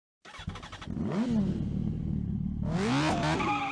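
Motorcycle engine revving: it starts about half a second in, revs up and falls back, runs on steadily, then revs up again near the end.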